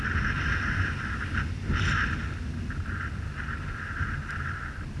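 Wind buffeting the microphone of a helmet-mounted action camera: a steady low rumble with a higher hiss that swells briefly about two seconds in.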